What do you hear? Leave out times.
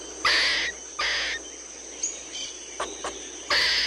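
Squirrel calls.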